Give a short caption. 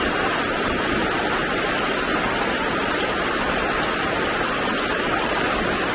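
The Virgin River running shallow over rocks and small riffles: a steady rush of water.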